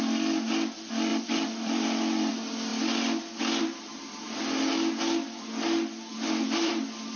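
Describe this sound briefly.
Steam locomotive whistle sounding a low chord of several notes in long blasts broken by brief gaps.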